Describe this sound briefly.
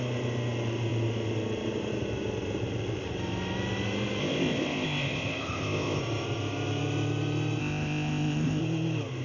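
Suzuki GSX-R750 K5's inline-four engine heard from on board, pulling away and accelerating hard.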